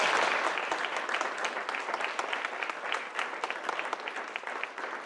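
Audience applauding, loudest at the start and easing off slightly.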